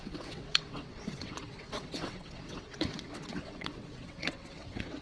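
A young monkey eating boiled corn kernels from a hand: scattered small wet clicks and smacks of biting and chewing, with one sharper click about half a second in.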